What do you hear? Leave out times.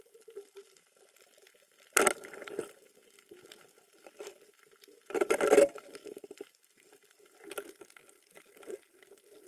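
Underwater water noise picked up by a camera in its housing.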